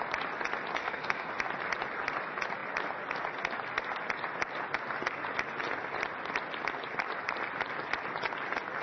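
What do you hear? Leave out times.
A large audience applauding, dense continuous clapping that holds steady throughout.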